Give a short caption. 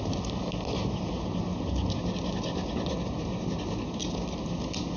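Scattered light clicks and taps over a steady hiss: a Schipperke puppy's claws tapping on a wooden surface as it plays with a hand.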